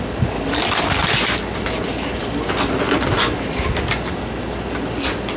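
Paper sandwich wrapper rustling and crinkling as it is handled and folded, with a loud burst of crackling between about a half and one and a half seconds in, then scattered lighter crackles.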